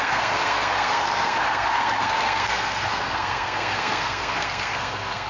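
Tyres and freewheels of a pack of road bikes whirring past on asphalt, a steady hiss that gradually fades in the last few seconds as the group thins out.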